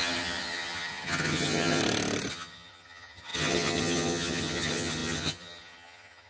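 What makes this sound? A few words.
demolition hammer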